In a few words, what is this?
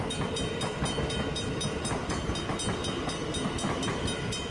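crossing bell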